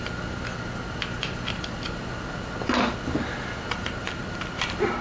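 Light scattered clicks and scrapes of a small metal pick working inside a plastic RV outlet, prying the wires out of its push-in contacts, with one louder clack about three seconds in.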